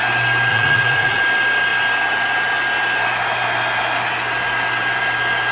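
Handheld heat gun running steadily on high: a continuous rush of blown air with a thin, constant high-pitched whine and a low hum underneath. It is blowing across wet epoxy to push white alcohol ink around.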